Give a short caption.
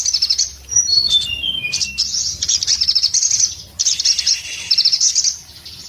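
Caged male sogon sunbird singing loudly in rapid, high-pitched trilling phrases, repeated with brief pauses and broken by a few short downward-slurred notes, with wings fluttering.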